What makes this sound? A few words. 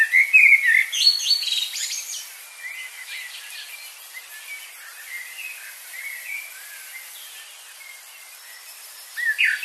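bird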